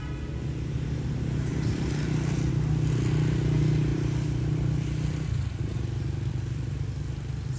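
A motor vehicle's engine running, growing louder to a peak about halfway through and easing off about five and a half seconds in, as it passes by.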